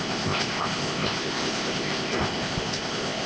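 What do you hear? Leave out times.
2008 Palamides Delta 502 banding delivery and its print-finishing line running.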